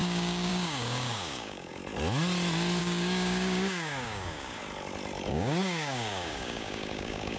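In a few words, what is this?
chainsaw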